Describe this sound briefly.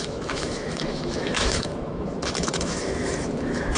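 Small paper cards, tags and plastic packaging being handled and dropped into a plastic-lined trash can: scattered crinkles and light clicks, irregular.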